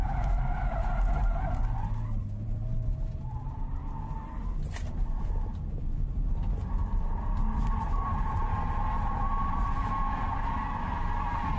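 Tyres squealing as a BMW E46 323Ci slides sideways on winter tyres, heard from inside the cabin over the low rumble of its 2.5-litre straight-six engine. The squeal comes in short spells in the first half, then holds steadily through the second half.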